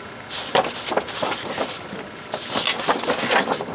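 Paper instruction booklet being handled and opened: faint rustles and crackles of paper in a few short spells, the clearest about two and a half seconds in.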